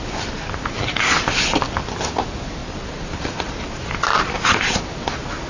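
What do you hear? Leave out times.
Pages of an album photobook being turned by hand.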